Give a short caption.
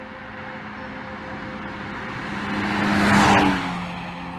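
BMW X4 M's twin-turbo straight-six driving past at speed.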